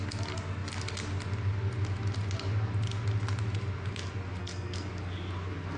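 Small irregular clicks, ticks and rustles of hands handling small plastic drone-frame parts and a plastic parts bag, over a steady low hum.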